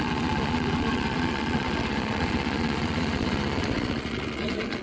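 Walk-behind tractor engine idling steadily with an even, rapid beat, weakening near the end.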